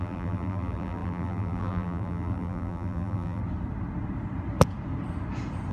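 Steady low rumble of airport ambience heard from inside a terminal, with a single sharp click a little after the middle.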